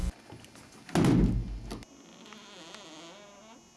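A single heavy thunk about a second in, fading away over most of a second, followed by faint room tone.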